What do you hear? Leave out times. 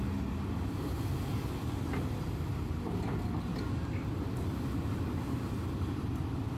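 Diesel engine of a Hidromek HMK230 crawler excavator running steadily as it dumps soil into a dump truck and swings back to dig, with a few short knocks from the work.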